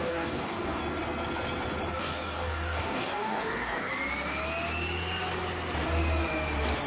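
McNeilus ZR side-loading garbage truck with a natural-gas engine running at idle, then revving up with a rising whine about two and a half seconds in as the automated arm lowers the emptied cart. The engine gets louder near the end as the truck pulls away.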